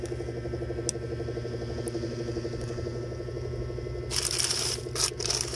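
Plastic courier mailer pouch crinkling and rustling as it is handled, starting about two-thirds of the way in, over a steady low hum.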